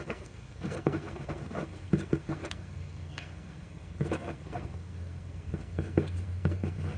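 Fountain pen nib scratching and ticking faintly across thin paper as words are handwritten, in short irregular strokes.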